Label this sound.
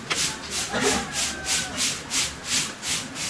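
wooden slide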